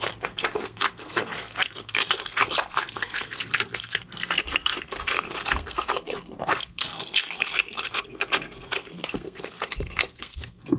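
Wide glass noodles in mala sauce being slurped and chewed: a dense, steady run of short, sharp mouth clicks.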